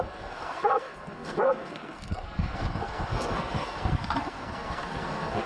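A dog gives three short barks about a second apart. Then small waves wash over a pebble shore.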